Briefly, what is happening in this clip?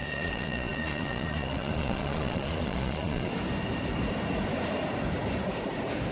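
Freight train autorack cars rolling past at close range, steel wheels running over the rails with a continuous rumble.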